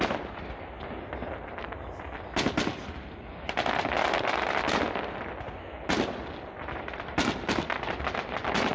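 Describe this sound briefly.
Aerial fireworks display.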